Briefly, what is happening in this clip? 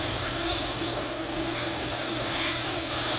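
Steady blowing hiss over a low hum, typical of a hot-air rework station's blower running while a surface-mount resistor is lifted off a TV main board.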